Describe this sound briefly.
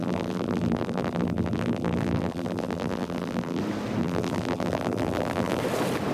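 Multiple outboard motors on fast center-console boats running at speed, a steady low drone, over the rush of water and spray off the hulls. Wind buffets the microphone throughout.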